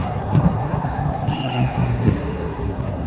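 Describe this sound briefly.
Road traffic passing, with wind on the microphone and low thuds of walking footsteps. A few short, wavering high chirps come through now and then.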